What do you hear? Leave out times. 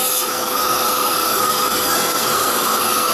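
Vacuum cleaner running with its hose nozzle held in an espresso grinder's burr chamber, sucking out loose coffee grounds: a steady rushing hiss with a constant motor whine.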